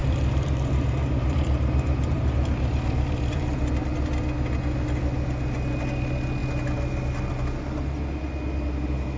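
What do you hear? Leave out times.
Diesel engine of a Hamm HD 99 tandem road roller running steadily up close while it compacts fresh asphalt, with other paving machinery running alongside.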